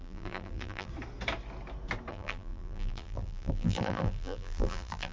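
Scattered clicks and knocks of hands and objects moving in a cramped wooden cabinet while a hose is reached for, with a louder cluster of knocks about four seconds in.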